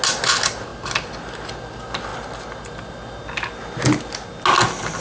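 Sparse light metallic clicks and taps of small hardware being handled on a Victron Lynx Distributor's bus bar: washers and a nut set onto a stud by hand. A few sharper clinks come near the end as a torque wrench is picked up.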